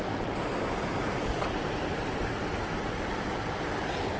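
Steady rush of water pouring over a low spillway dam and into the foaming pool below.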